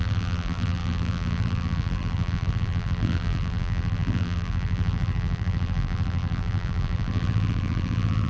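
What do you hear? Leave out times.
KTM 790 Duke's parallel-twin engine running at low speed, its pitch shifting up and down a few times with the throttle.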